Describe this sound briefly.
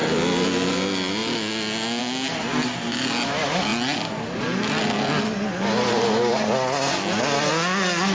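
Several 50cc two-stroke mini motocross bikes, including a KTM 50, racing together over jumps. Their overlapping engines rev up and down as the throttles open and close.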